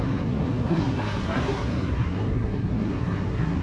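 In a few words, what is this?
motorcycles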